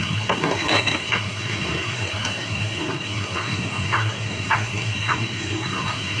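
Scattered light clicks and clinks of kitchen utensils and containers against a small stainless-steel bowl, the loudest a short ringing clink about half a second in, over a low steady hum.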